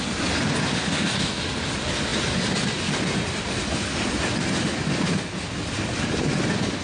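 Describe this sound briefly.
Freight train cars (autoracks and container cars) rolling past, their steel wheels clacking over rail joints in a repeating rhythm of clusters of clacks.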